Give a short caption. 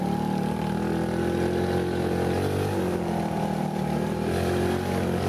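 Off-road vehicle engine running steadily while driving along a trail.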